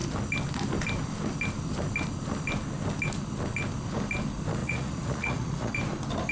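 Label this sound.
CPR metronome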